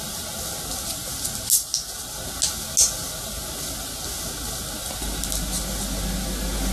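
Three sharp metallic clicks within about a second and a half, the first and last the loudest: neodymium disc magnets snapping onto the ends of an AA battery. Near the end a low hum comes in and grows louder.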